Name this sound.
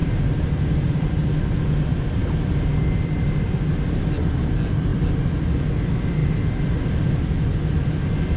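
machinery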